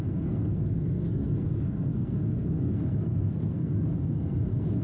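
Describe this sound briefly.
Boeing 777-200 engines running at takeoff thrust, heard from inside the cabin over the wing: a loud, steady, low noise as the airliner leaves the runway and climbs away.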